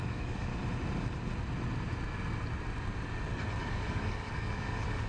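Yamaha YZF-R6's inline-four engine running steadily at cruise while riding, its stock exhaust held with the exhaust valve closed. The exhaust sounds really quiet and droney, so mostly engine noise comes through over a heavy low rumble.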